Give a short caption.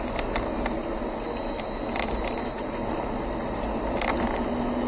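Toyota car driving along a narrow paved road: steady engine and tyre hum, with occasional short clicks and rattles scattered through it.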